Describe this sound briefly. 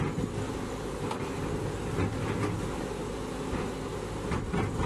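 Bobcat B900 backhoe loader's diesel engine running steadily.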